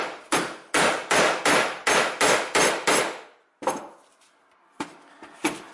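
Claw hammer striking a knife wedged into the seam of a BMW electric coolant pump's housing, about three even blows a second, to split the housing apart. The blows stop about three seconds in, and a few lighter knocks follow as the parts are handled.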